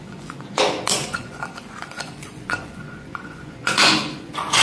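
A small round plastic slime container handled in the hands and its lid pulled off: sharp plastic clicks and taps, with a louder cluster of clacks and scraping about three and a half seconds in as the lid comes away.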